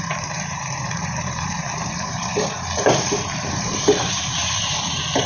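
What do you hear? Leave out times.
Leafy greens and tomatoes sizzling steadily in a non-stick pan.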